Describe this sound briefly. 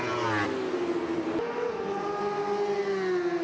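Racing motorcycles at high revs going past on track.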